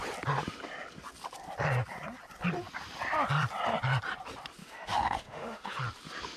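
Polish hounds panting hard and worrying a shot wild boar, with short low dog noises between breaths; the sound cuts off suddenly near the end.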